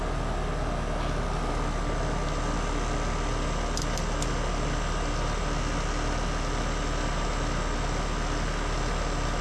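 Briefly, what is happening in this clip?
Steady, unchanging machine hum: a strong low drone with a few constant faint tones above it, and a couple of faint light clicks.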